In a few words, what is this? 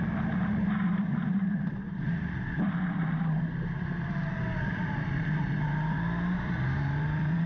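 motorcycle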